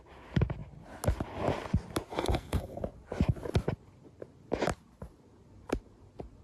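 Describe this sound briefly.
A cat's paws and fur bumping and rubbing against a phone's microphone: irregular taps and knocks.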